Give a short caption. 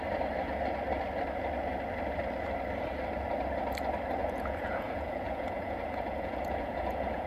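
A pair of Class 37 diesel locomotives with English Electric V12 engines running at idle, a steady low drone.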